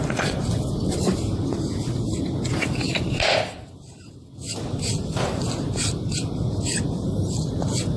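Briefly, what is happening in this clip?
Small wooden workpieces handled on a plywood workbench: scattered light taps and clicks of wood knocking against wood and metal.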